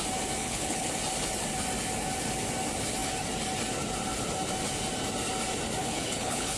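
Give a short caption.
Electric commuter train running past at a level crossing, a steady noise of wheels on rails.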